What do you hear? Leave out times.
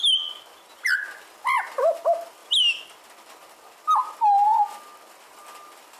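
Pied butcherbird singing close by: a run of varied whistled notes, upward and downward slides and short chirps.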